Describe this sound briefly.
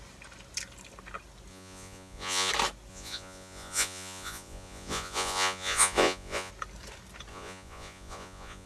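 Close-miked eating of a burger and fries: chewing and mouth clicks.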